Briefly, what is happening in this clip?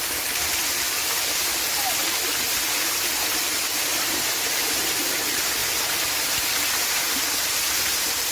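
Pool fountain spraying water that rains back down onto the shallow pool's surface: a steady, dense splashing and pattering of droplets on water.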